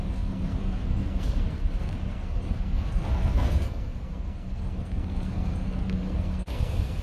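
GM 427 big-block V8 of a 1979 GMC 6000 school bus running steadily under way, heard from inside the cab. About halfway through, the engine note breaks and surges as the manual Clark transmission is shifted.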